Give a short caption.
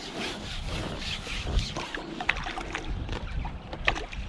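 Water splashing and sloshing at the bank, with knocks and rustles of handling, as a hooked carp is drawn toward the landing net.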